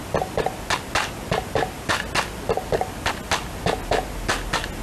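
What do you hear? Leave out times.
Fingertips tapping and rubbing on the sealed lid of a plastic yogurt cup.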